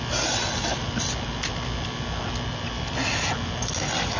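Two short slurps of someone sucking the juice from a boiled crawfish head, with small clicks of shell being handled.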